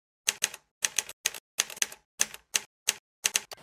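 Typewriter keystrokes laid over a title card: a string of sharp clacks, several a second at an uneven pace, starting about half a second in after dead silence.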